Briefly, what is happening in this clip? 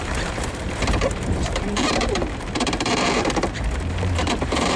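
Rain and tyres on a wet gravel road heard from inside a slowly moving vehicle, over a low rumble.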